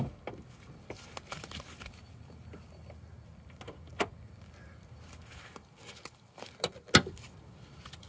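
Sharp clicks and knocks of a Holden VY Commodore's fuel filler door being shut and latched. There are two loud ones near the start, one near the middle, and two close together near the end.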